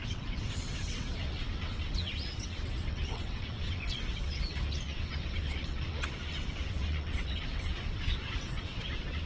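Many short bird calls scattered across the rookery, high chirps and squeaks coming irregularly, over a steady low rumble.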